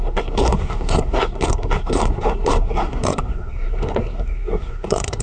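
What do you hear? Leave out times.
Screws of a car door speaker being tightened with a hand wrench.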